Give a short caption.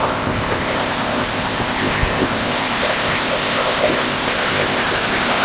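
Waterfall's steady rush of falling water, even and unbroken.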